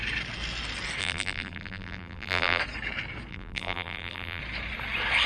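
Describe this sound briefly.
3D-printed Tarmo4 RC car with a brushless motor driving over rough concrete and grit, its drivetrain and tyres making a mechanical, gritty noise. The sound swells and fades.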